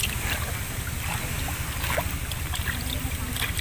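Water sloshing and dripping in short splashes, over a steady low rumble of wind on the microphone.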